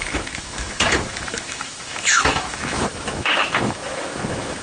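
Knocks and scrapes from a Ram ProMaster passenger seat being wrestled up and off its base: a sharp knock about a second in, a scraping sweep a little after two seconds, and another sharp knock at about three and a half seconds, with smaller clicks between.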